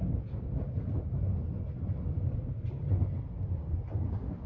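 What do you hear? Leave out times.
MBTA Red Line subway car running along the track, heard from inside the car: a steady low rumble with irregular clacks and knocks from the wheels on the rails.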